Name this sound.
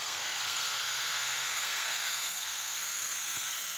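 angle grinder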